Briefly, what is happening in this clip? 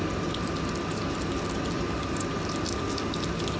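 Asian small-clawed otter eating fish.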